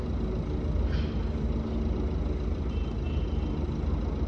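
Street ambience: a steady low rumble of traffic, with no clear single event standing out.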